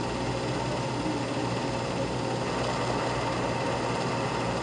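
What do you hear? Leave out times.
Steady whirring of an 8 mm film projector running, with a constant hum beneath it.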